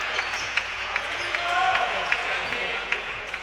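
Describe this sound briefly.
Basketball-court ambience in a large sports hall: scattered voices of players and spectators echoing, with a basketball bouncing on the hardwood floor now and then.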